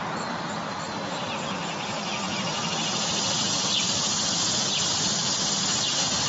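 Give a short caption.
Summer woodland ambience: insects buzzing steadily.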